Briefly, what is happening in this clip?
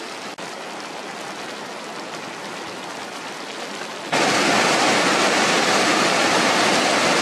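Steady rushing of water in the open, stream and rain noise.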